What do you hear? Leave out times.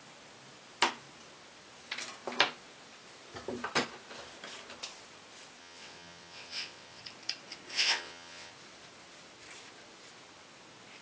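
Hand leatherworking on a leather chisel sheath with a knife and small hand tools: scattered light clicks and cuts.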